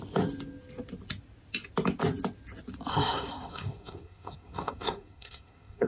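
Scattered light clicks and taps of a screwdriver working the small accelerator pump cover screws out of a Harley-Davidson Keihin CV carburettor, with a brief scrape about three seconds in.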